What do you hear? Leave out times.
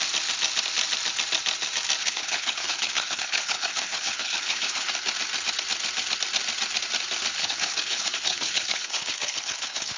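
Creed 7B teleprinter printing continuously, its type mechanism clattering in a rapid, unbroken run of clicks as it prints random characters from random 5-bit telegraph code.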